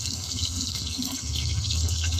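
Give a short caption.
Sliced onions and fresh curry leaves sizzling in hot oil in a small steel pan: a steady hiss with scattered little pops and crackles.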